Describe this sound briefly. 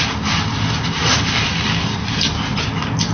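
Close-up eating sounds of a person eating rice with her fingers: wet chewing and lip-smacking clicks.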